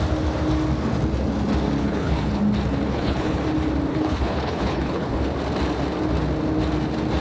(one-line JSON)
{"title": "Riesaer Str., Dresden, Deutschland - Kältekonzert", "date": "2014-01-25 22:02:00", "description": "Window panes in former print shop vibrate during a concert by Jacob korn", "latitude": "51.08", "longitude": "13.73", "altitude": "116", "timezone": "Europe/Berlin"}